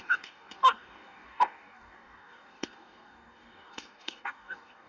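A run of short sharp cracks and quick yips, loudest and thickest in the first two seconds, with single cracks about midway and a few fainter ones near the end, from a puppy tugging at a jute bite sack being slapped and shaken.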